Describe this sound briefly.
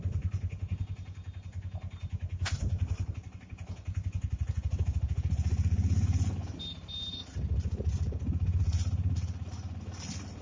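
Motorcycle engine running while riding along, heard from on board.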